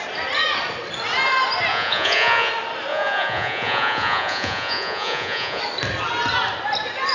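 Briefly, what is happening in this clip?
Basketball being played on a hardwood gym court: sneakers squeak and a ball bounces, with voices calling in a large echoing hall.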